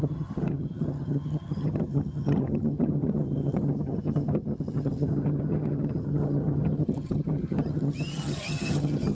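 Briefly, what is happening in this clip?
Wind buffeting the microphone, with the faint whine of a Multiplex FunCub's electric motor and propeller.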